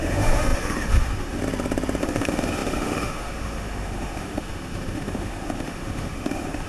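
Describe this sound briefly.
Trials motorcycle engine being ridden over rough trail, its pitch rising and falling as the throttle is worked. A few sharp knocks cut through.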